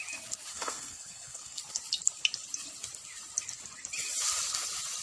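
Gram-flour pakora batter frying in hot oil in a karahi: faint sizzling with scattered pops and crackles, the sizzle growing louder about four seconds in.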